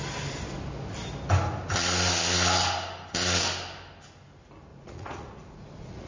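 Electric arc welding on steel plate: the arc hissing and crackling with a buzzing hum. There is a sharp click about a second in, then a loud stretch that breaks off and picks up again, fades to a lull about four seconds in, and builds back up near the end.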